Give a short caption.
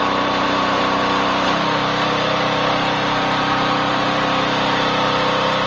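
Small gas engine of a hydraulic log splitter running steadily.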